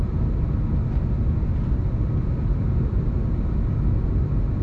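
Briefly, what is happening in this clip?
Steady cabin noise inside an Airbus A321neo airliner: an even low rumble with a faint steady whine on top.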